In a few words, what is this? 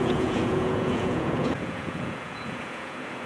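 ambient noise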